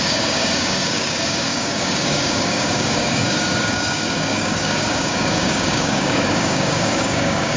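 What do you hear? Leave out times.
Eurocopter EC135 rescue helicopter running steadily on the ground: the twin turbine engines and rotor make a loud, even whine with several steady tones.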